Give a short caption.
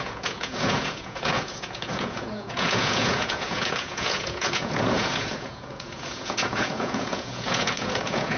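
Plastic compost bag and tarp rustling and crinkling in irregular bursts as potting compost is tipped out of the bag onto the tarp and mixed by hand.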